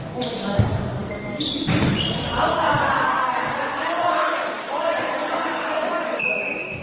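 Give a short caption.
A volleyball being struck by players' hands during a rally: a string of sharp, brief hits ringing in a large gym hall, with players' shouts and calls between them.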